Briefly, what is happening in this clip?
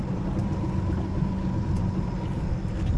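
A jon boat's outboard motor idling steadily, with a few faint light clicks.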